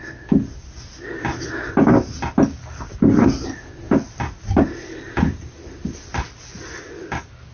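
A microfiber cloth rubbing and scuffing inside the open body of a chrome bath mixer tap, with irregular short knocks from handling as the tap body is wiped out.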